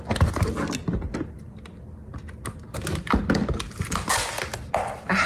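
Stiff packaging boards handled and opened by hand: scattered clicks, taps and short rustles as the boards slide and a flap is lifted, with the sharpest clicks about four and four and a half seconds in.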